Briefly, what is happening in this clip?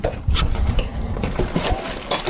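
Thin cardboard box being slid open by hand, with irregular scraping, tapping and rustling as the lid comes off and the contents are pulled out and set on a wooden table.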